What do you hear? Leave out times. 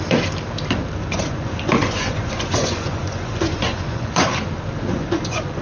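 A metal spoon stirring pork in an aluminium pot, scraping and clinking against the pot's side in irregular knocks.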